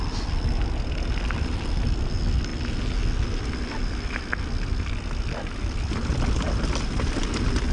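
Wind buffeting the camera microphone over the rumble of a mountain bike's tyres rolling fast down a loose gravel track, with scattered small clicks and rattles.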